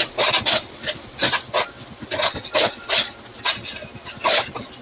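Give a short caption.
Bare hand mixing raw squid pieces with egg and flour in a metal bowl: faint, irregular short wet squelches and clicks.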